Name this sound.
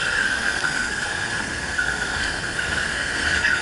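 RC truck motor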